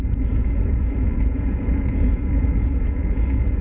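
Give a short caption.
Steady low rumble of wind and road noise on a handlebar-mounted action camera as a road bike rolls along asphalt.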